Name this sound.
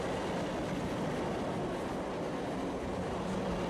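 freight train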